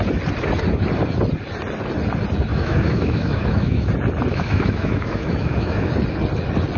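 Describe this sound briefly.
Wind buffeting the microphone and tyres rolling over a packed dirt trail as a mountain bike descends at speed, with the bike knocking and rattling over bumps throughout.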